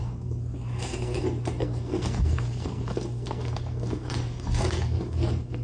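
A boy chewing a bite of a spicy snack, with scattered crackly crunching clicks and a low bump about two seconds in.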